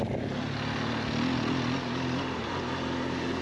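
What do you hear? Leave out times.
BMW GS 1200's boxer-twin engine running as the bike is ridden off-road, its pitch rising and falling with the throttle, over a steady rushing noise.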